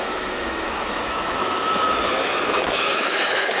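Steady road and traffic noise from a moving vehicle on a city street, getting louder about three seconds in, with a single knock at that point.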